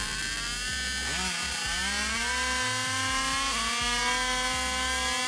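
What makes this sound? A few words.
RC car engine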